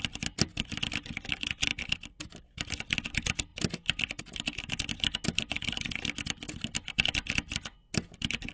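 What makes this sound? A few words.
keyboard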